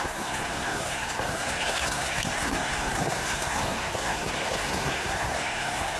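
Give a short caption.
Road bike riding in a group on asphalt: steady tyre and road noise heard through a camera mounted on the bike, with scattered short clicks.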